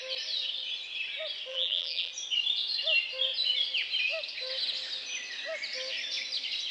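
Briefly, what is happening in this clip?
Dense chorus of many songbirds chirping and twittering.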